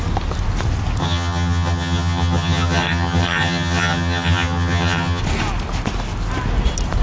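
Hoofbeats of horses walking and cantering on sand arena footing, a run of short thuds, with voices talking nearby.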